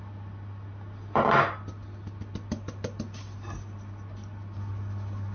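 Flour being sifted through a stainless-steel mesh sieve over a glass bowl: one louder brief scrape about a second in, then a run of light, irregular ticks as the sieve is tapped and shaken.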